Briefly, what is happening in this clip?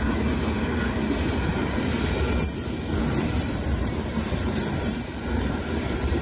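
Loaded hopper cars of a Union Pacific gravel train rolling over a grade crossing, a heavy rumble with wheel clicks and clanks.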